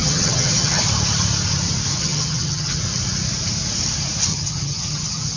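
Steady low rumble with a faint hiss above it, easing slightly past the middle.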